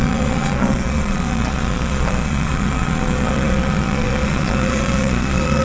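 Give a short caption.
Heavy earthmoving equipment's diesel engine running steadily, with a few sharp knocks along the way.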